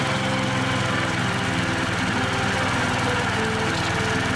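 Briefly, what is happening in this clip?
Small outboard motor running steadily in a water test tank, with its engine speed wavering slightly.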